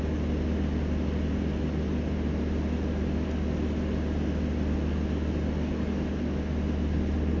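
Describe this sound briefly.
Steady drone of the diesel generator sets in an end-on-generation power car, which supply the train's power for air conditioning, lights and fans. It is a deep, even hum with no change in pitch or level.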